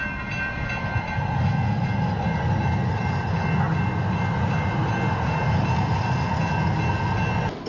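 A vehicle running: a heavy low rumble with several steady high tones over it, the rumble growing louder about a second in, then cutting off abruptly near the end.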